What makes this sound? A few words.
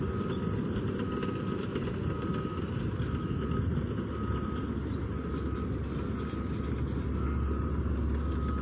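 reversing alarm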